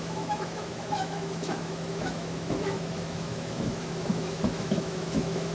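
Light knocks and creaks of someone climbing a wooden ladder while holding a camera, scattered and mostly in the second half, over a steady low hum.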